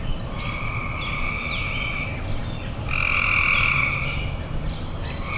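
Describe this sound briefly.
A chorus of tree frogs calling.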